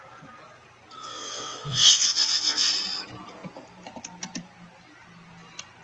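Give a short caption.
Hands handling packaging and a card on a tabletop.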